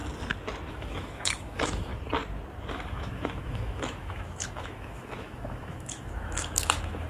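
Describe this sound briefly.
Close-up eating sounds of green papaya salad with rice noodles: wet chewing and crunching of the shredded papaya, with sharp crunchy clicks and now and then a slurp of noodles.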